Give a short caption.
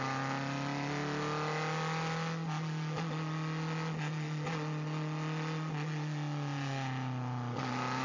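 Lancia Fulvia HF F&M barchetta's narrow-angle V4 racing engine pulling hard through the gears on a hillclimb run.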